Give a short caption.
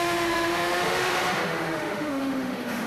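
A modified Piaggio Ape three-wheeler's small engine revving hard while drifting: its pitch climbs and dips again and again and is held high for long spells.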